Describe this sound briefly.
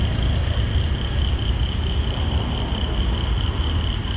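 Steady, shrill chorus of insects, a single finely pulsing high note, over a low, uneven rumble of wind on the microphone.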